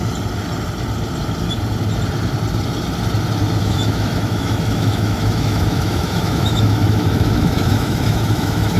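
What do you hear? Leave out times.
New Holland TC5050 combine harvester's diesel engine running steadily with a deep hum, growing gradually louder over the stretch.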